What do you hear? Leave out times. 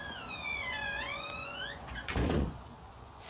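Remote-controlled door swinging shut: a long squeal that falls in pitch as it swings.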